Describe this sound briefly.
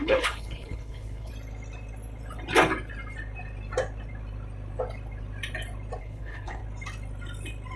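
JCB 3DX backhoe loader's diesel engine running steadily as the backhoe digs soil, with a few sharp metallic knocks and clinks from the bucket and arm.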